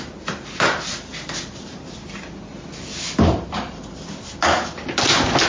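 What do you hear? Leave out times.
Plastic supplement tubs and containers being handled while mixing powders for a workout drink: irregular clicks and knocks of lids and plastic, with short rustles.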